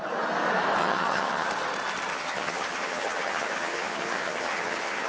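Live audience applauding, breaking out at once and continuing steadily.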